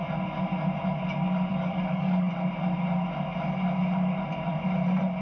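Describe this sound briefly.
Jet engine of a jet-powered semi truck idling steadily: a loud, even turbine whine made of several held tones over a low rumble.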